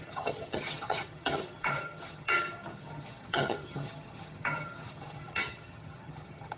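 A steel spoon stirs a dry mixture of grated dried coconut and roasted poppy seeds in a stainless steel pan. It scrapes through the mixture and clinks sharply against the pan about nine times at uneven intervals, each clink ringing briefly.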